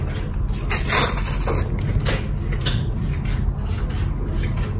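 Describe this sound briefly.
Magic: The Gathering proxy cards being handled: light clicks and rubs of card stock between the fingers, over a steady low hum.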